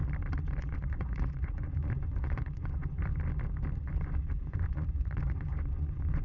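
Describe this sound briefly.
Vehicle driving down a rough gravel road, heard from a microphone on its front bumper: a steady low rumble of tyre and road noise with wind on the microphone, and frequent small clicks of stones.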